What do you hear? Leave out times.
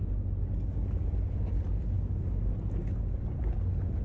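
Wind buffeting the microphone on a boat at sea, a steady low rumble.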